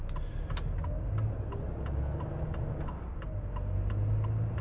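Turn-signal indicator ticking at about three ticks a second inside a Volvo FH truck cab, over the steady low rumble of the diesel engine and road noise as the truck changes lanes.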